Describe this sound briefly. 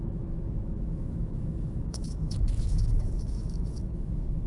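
Opel Vivaro's 1.9 CDTi turbodiesel engine running under way, with road rumble, heard from inside the cab.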